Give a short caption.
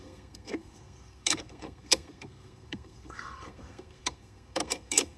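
Steel spanner clinking against a car battery's terminal clamp nut as it is fitted and worked: a string of sharp, irregular metallic clicks. The nut is stubborn and not turning.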